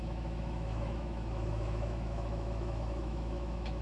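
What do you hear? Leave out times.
Diesel engine of a JCB 3DX backhoe loader running while it digs and loads soil.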